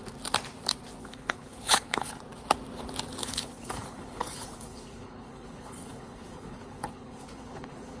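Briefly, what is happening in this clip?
Paper crackling and rustling as an envelope and its folded paper inserts are opened and handled by hand.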